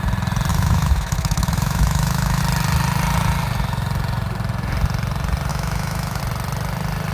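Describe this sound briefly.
Small 110cc single-cylinder four-stroke engine of a 2020 DF AVA Chinese youth ATV running steadily.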